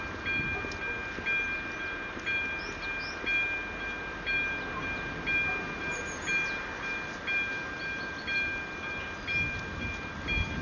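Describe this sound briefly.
Level-crossing warning bell ringing steadily, a repeated metallic ding that warns of an approaching train. Faint bird chirps sound now and then.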